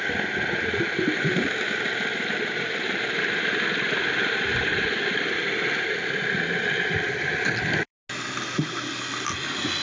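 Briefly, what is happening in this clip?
Underwater sound from a camera held under the sea while snorkelling: a steady rushing hiss of water with scattered low gurgles and pops.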